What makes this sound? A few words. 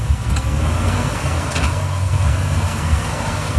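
vehicle engine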